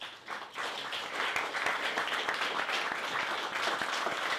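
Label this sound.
crowd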